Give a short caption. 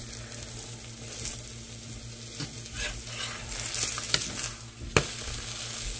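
Oil sizzling steadily under a potato-and-vegetable paratha frying on a nonstick pan. A metal spatula scrapes and clacks against the pan as the paratha is lifted and flipped.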